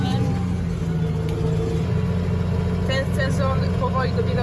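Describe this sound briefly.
Tractor engine running steadily, heard from inside the cab.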